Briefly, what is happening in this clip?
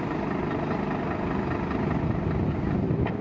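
Fire engine's diesel engine running steadily at a constant speed, driving its water pump while fed from a street hydrant.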